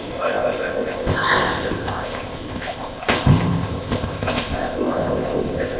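A futsal ball being kicked and bouncing on a concrete court, with two sharp thuds, the louder one about halfway through, over players' and spectators' shouts.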